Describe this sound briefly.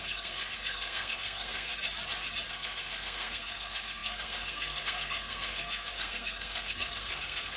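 Coffee beans tumbling and rattling inside a hand-cranked perforated drum roaster turning over a gas burner, a steady rapid rattle.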